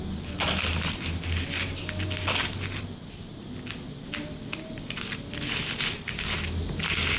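Spoon stirring gritty, sand-laden slime in a plastic tub: irregular scraping and crackling strokes in bursts with short pauses. The strokes are busiest about a second in and again near the end.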